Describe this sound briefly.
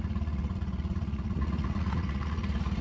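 Small kicker outboard motor idling steadily on flush earmuffs, running to flush salt water out of its cooling system with a salt-neutralizing solution.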